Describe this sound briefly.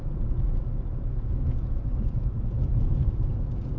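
Car driving along the expressway: a steady low rumble of engine and road noise that swells slightly at times.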